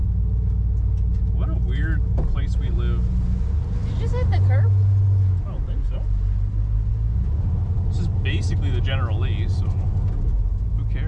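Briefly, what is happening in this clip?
1968 Plymouth Satellite's V8 engine and drivetrain droning steadily while driving, heard from inside the cabin.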